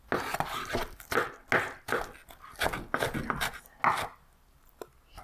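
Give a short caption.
Firebox Folding Chef Knife chopping an onion on a cutting board: quick, irregular sharp knocks of the blade hitting the board, in two runs with a short pause between.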